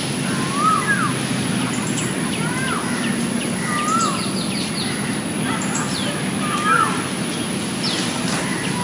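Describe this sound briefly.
Birds calling in trees.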